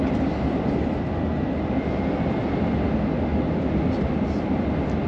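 Steady road and engine noise inside a moving car's cabin: an even low rumble with a faint high whine.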